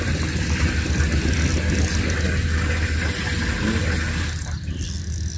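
Steady rush of moving water with a low hum beneath it; the higher hiss drops away near the end.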